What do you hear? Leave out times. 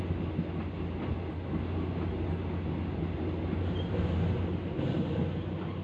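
GE diesel-electric locomotive No. 4042's engine running steadily under load, heard from the coach coupled right behind it, along with the wheels rolling on the rails.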